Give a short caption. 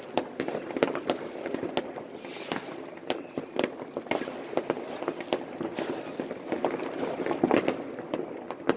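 Many fireworks and firecrackers going off across a town at once: a constant din of distant bangs and crackling, with sharp individual reports scattered densely throughout.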